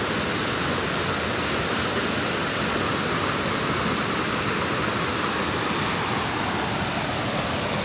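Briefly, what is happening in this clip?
Waterfall pouring into a rocky pool: a steady, even rush of falling water.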